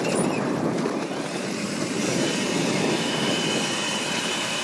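Quad (ATV) running along a dirt trail, heard as a loud, rough rumbling noise over the hand-held phone's microphone. It eases off slightly over the last couple of seconds.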